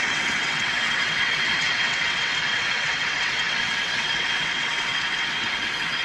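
N scale model freight train rolling past on the track: a steady mechanical whir of wheels and motor, with a thin, steady high-pitched whine.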